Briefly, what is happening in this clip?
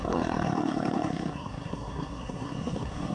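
Yamaha YZ250F's four-stroke single-cylinder engine ridden on a dirt track.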